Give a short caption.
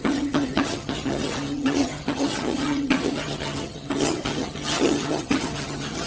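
Chalk writing on a blackboard: a run of short scratches and taps as letters are written.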